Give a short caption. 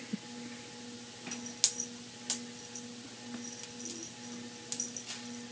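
A cat playing with a feather toy on a hardwood floor: a few scattered sharp clicks and taps over a faint steady, pulsing hum, with near silence otherwise.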